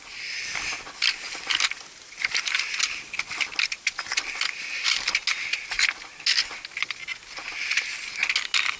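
Boots stepping across loose rock scree: stones clinking and knocking against each other in quick, irregular sharp clicks, some loud, over a soft hiss.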